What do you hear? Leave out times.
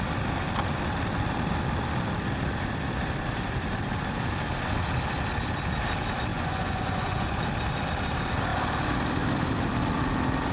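Ural sidecar motorcycle's flat-twin engine running steadily under way, with wind and road noise over it.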